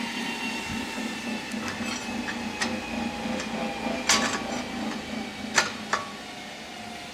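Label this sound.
hammer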